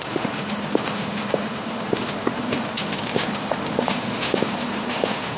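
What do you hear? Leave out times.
An old dog's claws clicking on a concrete sidewalk as it walks, in irregular light clicks.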